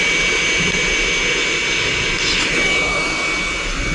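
Heat gun blowing hot air: a steady rushing hiss with a thin, high fan whine, the hiss easing off about three seconds in. The hot air is softening the adhesive of a COF bond on an LCD panel so the strip can be peeled off.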